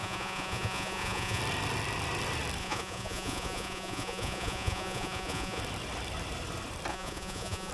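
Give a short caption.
Moto Guzzi V85TT's air-cooled transverse V-twin engine running on the road, its pitch rising and falling several times as the rider changes speed.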